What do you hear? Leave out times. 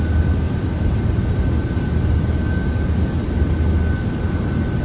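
Steady low rumbling drone, gently swelling and easing, with a thin steady high tone held above it.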